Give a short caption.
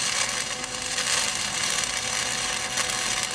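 Wire-feed (MIG) welder arc crackling as a bead is run inside a nut to weld it onto a broken bolt stub. It starts in a few short stuttering bursts.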